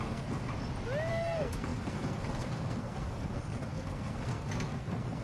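Steady low rumble of a wheeled summer dog-sled rig rolling over a gravel trail behind a running sled-dog team, with a few light rattles. About a second in, a short call rises and falls in pitch.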